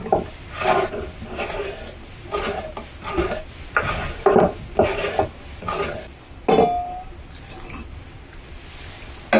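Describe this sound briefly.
Earthenware bowls and pots being handled and set down on a wooden table, with food rubbed and crumbled by hand into a clay bowl: scattered knocks, clinks and scrapes.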